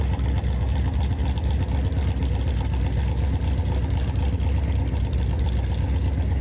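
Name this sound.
truck engine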